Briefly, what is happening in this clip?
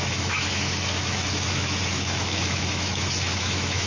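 Chicken wings deep-frying in a wok of hot oil: a steady sizzle with a few sharp pops. The oil is still bubbling hard, the sign that the chicken is not yet done.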